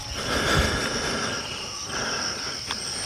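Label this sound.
insects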